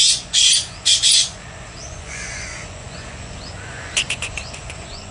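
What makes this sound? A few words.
black francolin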